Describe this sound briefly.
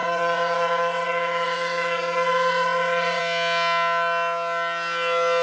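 ACA Allertor 125 tornado siren sounding a loud, steady-pitched tone while its horn rotates.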